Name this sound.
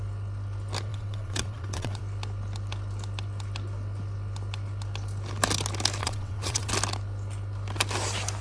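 plastic bag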